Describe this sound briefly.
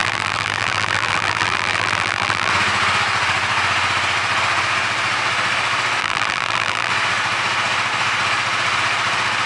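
KTM RC 390's single-cylinder four-stroke engine.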